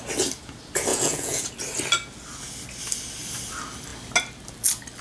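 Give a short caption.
Chopsticks and a spoon clinking and scraping against ceramic bowls during a meal: scattered sharp clicks.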